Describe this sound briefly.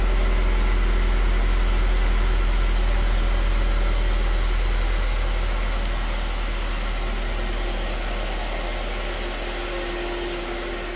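2008 Mazda 3's 2.3-litre four-cylinder engine idling steadily.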